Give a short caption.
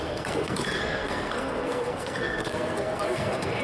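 Badminton rally: rackets strike the shuttlecock.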